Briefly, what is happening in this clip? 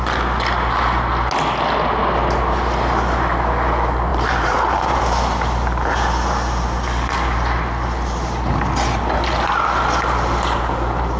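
Hockey skate blades scraping and carving on rink ice in repeated swishes, with sharp clacks of sticks and pucks, over a steady low hum.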